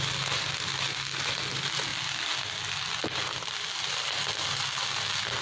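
Fried rice sizzling in a large nonstick pan as a wooden spatula stirs and turns it, with a few sharp clicks of the spatula against the pan.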